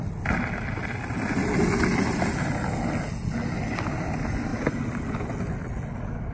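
Bicycle tyres rolling over packed dirt as the rider passes close by, a steady rushing noise that swells about half a second in, with a few small clicks.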